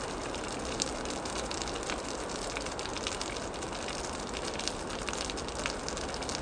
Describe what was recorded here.
A long and sad rain befall on the gloomy land.